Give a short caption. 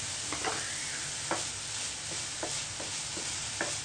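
Grated radish sizzling steadily in a non-stick frying pan.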